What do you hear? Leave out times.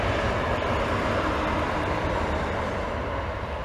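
Airbus A319-111's twin CFM56-5B5/3 turbofan engines at takeoff power.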